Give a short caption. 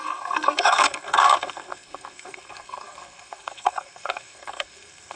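Underwater audio from a fishing camera rigged on the line.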